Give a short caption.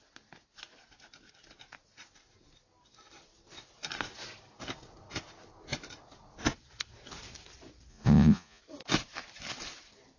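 Wooden-handled digging hoe chopping into forest soil and roots.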